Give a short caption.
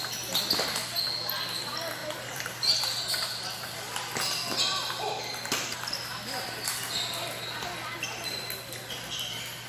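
Table tennis balls clicking off bats and tables in rallies, from this and neighbouring tables in a busy hall, over a steady background of many voices chattering and a low hum.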